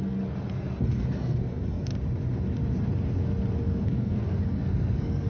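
Aircraft engines and ground roll heard from inside the passenger cabin as the plane runs along the runway: a steady drone with a low rumble and a couple of steady tones, getting louder about half a second in.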